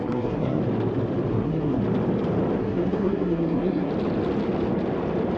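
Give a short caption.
Water jets of a Motor City Wash Works conveyor car wash spraying onto a car, heard from inside the cabin as a loud, steady rush of water drumming on the windows and body.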